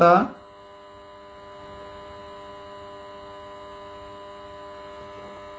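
A faint, steady electrical hum made of several even pitched tones, left alone after a man's voice stops about half a second in.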